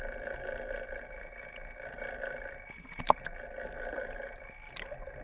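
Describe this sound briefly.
Underwater sound through a camera held below the surface.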